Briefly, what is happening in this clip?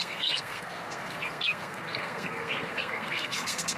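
A flock of budgerigars chattering, with bursts of high chirps and warbles that come and go over a steady background hiss.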